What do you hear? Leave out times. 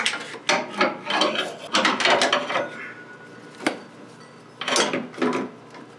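An AC compressor being handled into its mounting on the engine: irregular metal knocks, clatters and scrapes as the compressor body and bolts are shifted against the bracket.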